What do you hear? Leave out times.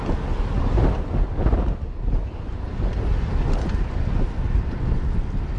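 Heavy wind noise buffeting the microphone of a cyclist riding at speed, with road traffic passing, including vehicles whose pitch falls as they go by.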